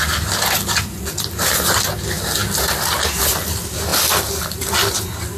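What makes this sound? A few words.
crunching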